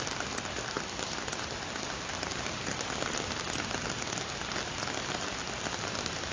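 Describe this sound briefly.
Steady rain falling on trees and wet ground: an even hiss flecked with many small drop ticks.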